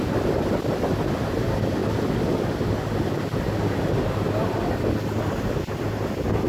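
Wind buffeting the microphone on the open deck of a passenger ferry under way, over the ferry's steady low engine hum and the wash of water.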